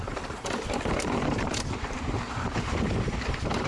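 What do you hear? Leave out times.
Wind rushing over the camera microphone during a mountain bike descent, over tyres rolling on rocky dirt singletrack. The bike rattles in scattered short clicks and knocks over the rough ground.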